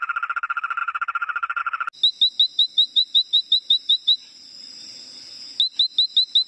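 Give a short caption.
Frogs calling, one after another.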